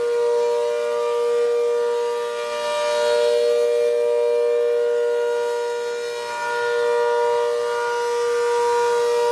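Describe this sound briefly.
ACA Hurricane rotating-horn outdoor warning siren sounding a steady tone for its monthly test. The tone swells and fades as the horn sweeps around.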